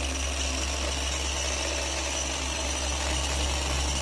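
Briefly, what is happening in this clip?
Machine polisher with a foam pad running steadily on car door paint during paint correction.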